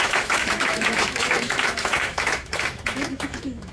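Congregation applauding: dense, irregular hand clapping that dies down near the end.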